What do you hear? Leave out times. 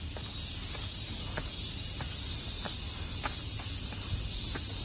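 Crows cawing several times over a steady, high-pitched insect drone.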